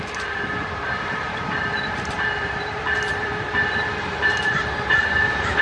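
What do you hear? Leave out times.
Coaster commuter train pulling into the station, its locomotive drawing near and passing close along the platform with a rumble that grows steadily louder.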